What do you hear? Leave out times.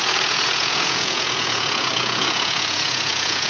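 Belarus tractor's diesel engine labouring with a knocking clatter as it hauls a heavily overloaded sugarcane trolley.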